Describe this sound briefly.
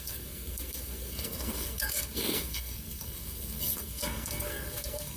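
Titanium camp fry pan being handled.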